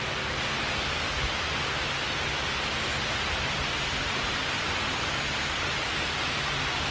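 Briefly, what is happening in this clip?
Steady, even hiss of a wall-mounted fan blowing, with a faint low hum underneath.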